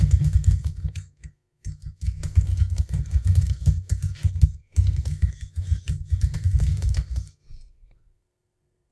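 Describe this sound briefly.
Typing on a computer keyboard.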